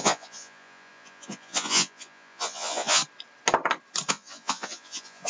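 Sealed cardboard shipping case being cut and torn open: irregular short bursts of scraping and tearing cardboard and packing tape.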